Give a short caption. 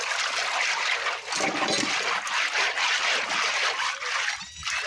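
Water pouring from a hand-pump spout and splashing onto hands and wet concrete.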